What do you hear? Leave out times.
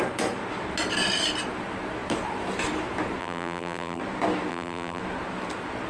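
Steel perforated ladle clinking and scraping against a stainless steel pot while stirring a thick sambar.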